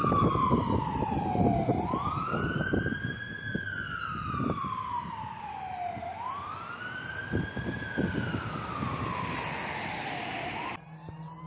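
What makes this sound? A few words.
siren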